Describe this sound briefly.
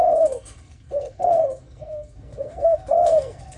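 Young spotted dove cooing.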